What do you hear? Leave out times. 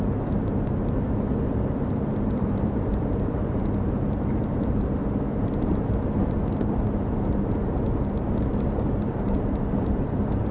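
Steady road and engine noise of a car cruising at highway speed, heard from inside the cabin, with a constant low hum.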